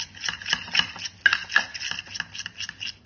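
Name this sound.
spoon in bowl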